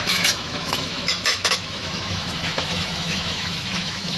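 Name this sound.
frying fish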